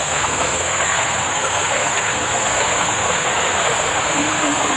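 Steady riverside ambience: the constant hiss of a flowing muddy river, with a steady high-pitched insect drone over it.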